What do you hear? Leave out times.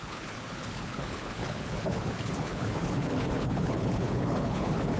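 Steady rain with a long roll of thunder.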